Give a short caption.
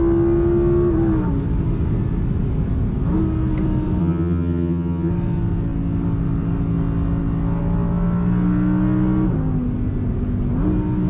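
Audi R8 V10 Plus's mid-mounted V10 engine pulling hard under acceleration. Its note rises and falls and jumps abruptly several times as gears change.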